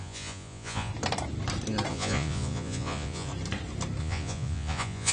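A fluorescent tube and loose wires being handled in a sheet-metal light fixture: a string of irregular clicks, taps and knocks as the tube is set into its lamp holders.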